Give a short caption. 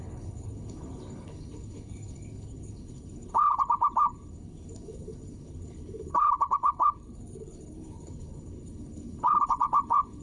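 Zebra dove (perkutut) cooing.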